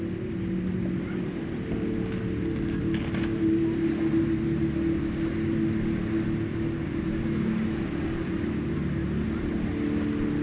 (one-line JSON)
{"title": "Alghero Sassari, Italy - Marina", "date": "2005-08-08 00:05:00", "description": "I recorded this while laying on the beach in Alghero. I'm not sure what was being played on the speakers on the beach that day but it mixed very well with the sounds of the beach.", "latitude": "40.57", "longitude": "8.32", "altitude": "10", "timezone": "Europe/Rome"}